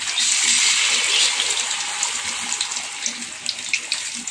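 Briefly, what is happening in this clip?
Battered chicken pieces deep-frying in a wok of hot oil: a steady sizzling hiss with many scattered crackles and pops.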